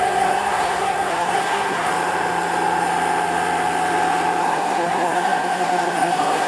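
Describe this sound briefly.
Jetcat PHT3 gas turbine of a large scale RC model helicopter running steadily with a high whine, together with the rotor noise, as the model hovers low.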